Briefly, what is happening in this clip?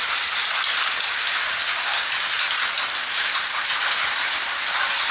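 Model train running on the layout's track: a steady rolling hiss with irregular clicks as the wheels pass over rail joints and points.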